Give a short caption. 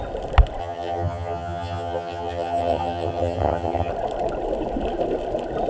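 Muffled underwater rushing and bubbling of water around a GoPro in its waterproof housing as a snorkeler swims.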